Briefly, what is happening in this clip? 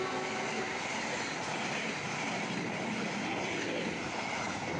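Diesel locomotive of the Lodaya passenger train sounding a long horn of several notes at once as it approaches at speed.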